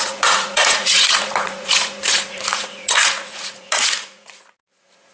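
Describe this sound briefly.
Metal spoon clinking and scraping against a metal tray while stirring and scooping out cut cucumber and carrot pickle, in quick irregular strokes.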